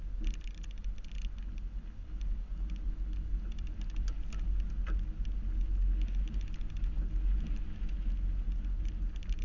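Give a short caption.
Subaru XV driving over a dirt and gravel track, heard from a camera on the outside of the car. A heavy, steady low rumble from the tyres, wind and drivetrain, with scattered sharp crackles of gravel under the tyres.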